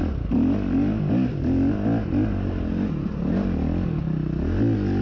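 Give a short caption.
Dirt bike engine under load while being ridden, revving up and falling off again and again with the throttle.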